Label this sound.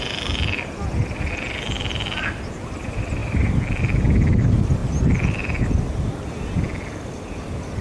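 frog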